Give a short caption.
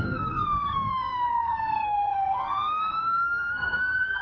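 Emergency vehicle sirens on responding fire apparatus.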